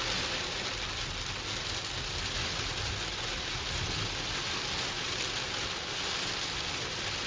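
Heavy rain pelting a moving car's windshield and roof, heard from inside the cabin, over a steady low rumble of tyres on the wet road.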